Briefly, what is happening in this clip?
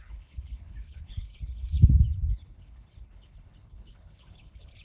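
Rural outdoor ambience: a steady high-pitched insect drone with scattered bird chirps.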